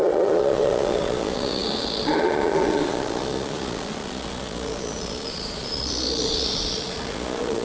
place de leglise, nonac, legende de sang
enregistré sur le tournage de legende de sang de Julien Seri
Nonac, France